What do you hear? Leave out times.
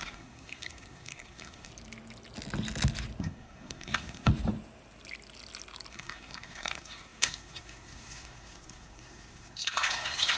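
Kitchen prep sounds.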